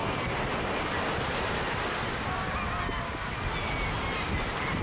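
Surf washing onto a pebble beach, with wind on the microphone.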